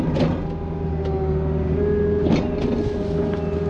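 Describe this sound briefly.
Takeuchi TB260 mini excavator digging a trench in rocky soil: the diesel engine runs steadily under hydraulic load with a constant whine, while the bucket scrapes and knocks against rock and dirt at irregular intervals.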